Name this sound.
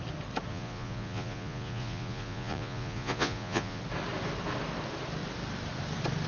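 vehicle engine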